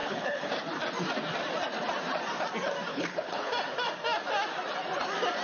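Studio audience laughing together, a dense continuous wave of laughter with scattered chuckles.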